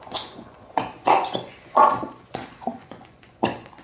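Small plastic bottles of clear glue being squeezed out into glass bowls: a string of short, sharp squirts and clicks, about eight of them.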